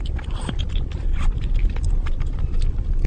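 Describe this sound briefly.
Close-miked chewing, biting and wet mouth sounds of a person eating rice and curry, with sticky scraping sounds of fingers mixing rice and gravy.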